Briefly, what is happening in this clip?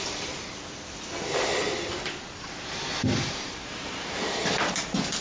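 Footsteps scuffing and rustling.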